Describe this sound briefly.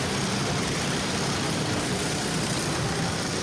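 A field of junior racing karts running laps together, their small engines making a steady, dense drone that echoes around the indoor arena.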